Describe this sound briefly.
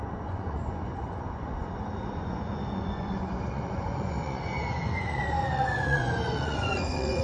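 San Diego Trolley Siemens S70 light rail car arriving at the platform and braking, its rumble growing louder.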